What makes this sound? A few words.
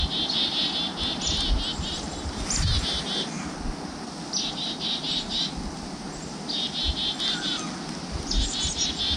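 bird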